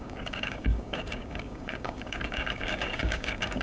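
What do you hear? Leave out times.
A Pomeranian eating from its bowl.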